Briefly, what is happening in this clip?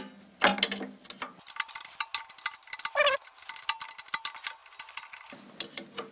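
Ratchet wrench clicking in quick runs as 13 mm nuts on a generator's alternator housing are spun off.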